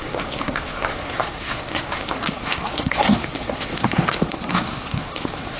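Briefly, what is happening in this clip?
Dachshund puppies eating dry kibble from a bowl: irregular small clicks and crunches as the kibble is chewed and knocked about.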